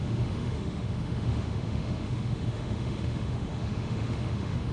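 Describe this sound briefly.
Steady background room noise: a constant low hum with a faint hiss underneath.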